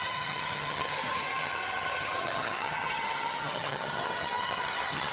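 Basketball dribbling and bouncing on a hardwood gym court during a game, with many short high squeaks and voices around it.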